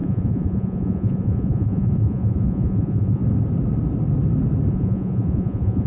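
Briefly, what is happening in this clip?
Steady, loud rumble of an Airbus A321-231 during takeoff, heard from inside the passenger cabin: its IAE V2500 engines and the rushing air blend into one even, low drone with a faint high whine over it.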